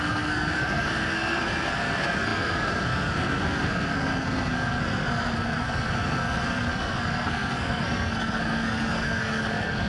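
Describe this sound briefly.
Suzuki GSR 600's inline-four engine running at track speed under a steady rush of wind.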